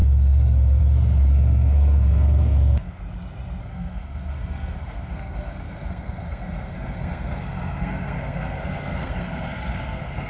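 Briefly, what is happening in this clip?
Classic cars' engines and exhausts running with a low note as they drive past one after another.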